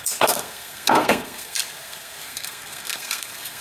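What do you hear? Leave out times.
Hands working a new fuel line through the plastic housing of a Poulan chainsaw: small clicks, taps and rattles of line, wire and plastic.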